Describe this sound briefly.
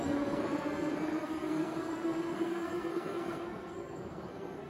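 New Year-decorated Ezh-3 metro train accelerating out along the platform, its traction motors whining in a slowly rising tone over the rumble of wheels on rails.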